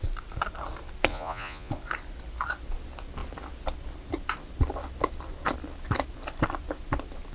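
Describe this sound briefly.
A person biting and chewing madeleines, with many small irregular crunches and wet mouth clicks.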